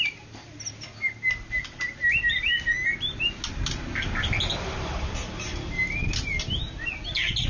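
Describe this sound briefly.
White-rumped shama singing in a varied run of short whistled phrases, sharp clicks and chirps.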